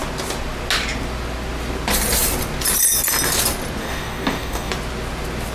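Metal kitchen utensils and containers clinking and clattering as they are handled: a sharp clink about half a second in, a louder clatter around two and a half seconds in, then a few light clicks.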